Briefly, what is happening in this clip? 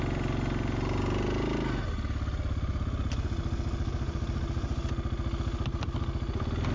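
Suzuki King Quad 400 ATV's single-cylinder four-stroke engine running under load while pushing snow with a front plow blade.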